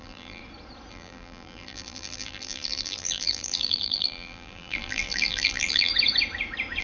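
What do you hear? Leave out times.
House wren singing.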